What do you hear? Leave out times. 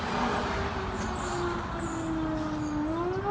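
Outdoor warning siren sounding.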